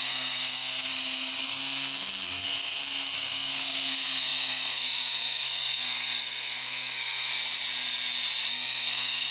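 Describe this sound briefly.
Electric drill spinning a wire cup brush against a rusty perforated meat-grinder plate, scrubbing the rust off. It makes a steady motor whine under a loud, high scraping hiss of wire on metal.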